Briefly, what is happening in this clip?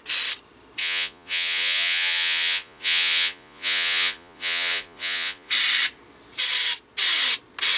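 Can of compressed air hissing through a straw into a laptop's cooling vent, blowing dust out of the fan's heatsink.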